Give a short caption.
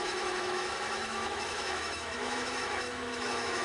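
Claxton hydraulic bandsaw blade cutting through a rusty steel pipe.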